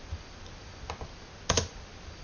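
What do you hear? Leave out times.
Computer keyboard keys pressed one at a time.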